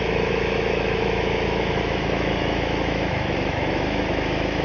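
Small engine of an artisanal dredge pump running steadily, turning the suction pump through a V-belt.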